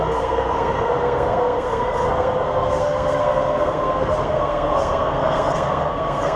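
Loud running noise inside a Communist-era metro car on the move: a steady rumble and rattle of wheels on rail, with a motor whine that slowly rises in pitch.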